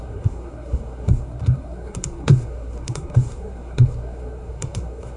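Irregular clicking of a computer keyboard, about a dozen separate taps, some with a soft low thud.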